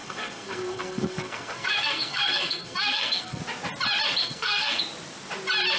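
Zebra finches calling: a run of short, repeated calls, about two a second, starting about one and a half seconds in, with fainter calls before.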